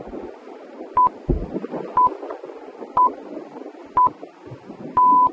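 Workout interval timer beeping a countdown: four short, high beeps a second apart, then one longer beep of the same pitch that signals the start of the next exercise.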